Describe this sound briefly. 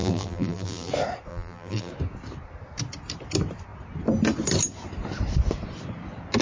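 Kayak fishing gear being handled.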